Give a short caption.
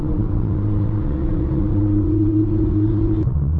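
Straight-piped BMW M4 F82 (AWE Track non-resonated exhaust) with its twin-turbo inline-six droning loudly at a steady engine speed while cruising.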